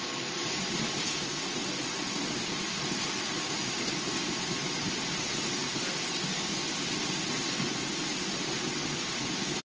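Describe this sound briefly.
Industrial corn washing machine running: a steady rushing of water spray and air blowers over the mesh conveyor carrying the corn cobs.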